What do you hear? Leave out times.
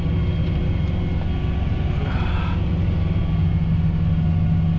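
John Deere tractor's diesel engine running steadily under load while pulling a Horsch seed drill, heard from inside the cab as an even, low drone.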